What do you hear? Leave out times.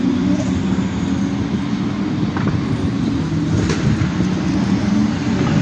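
Motor vehicle engines running steadily, their pitch wavering.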